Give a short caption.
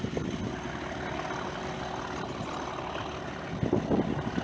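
Class 37 diesel locomotive's English Electric V12 engine working under power as it pulls away and fades into the distance.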